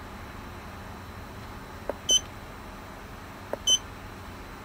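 Two short high-pitched key-press beeps from an FCAR F506 handheld scan tool, about a second and a half apart, each just after the soft click of a button being pressed.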